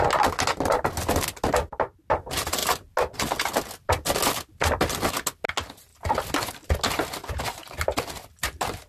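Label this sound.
plastic packaging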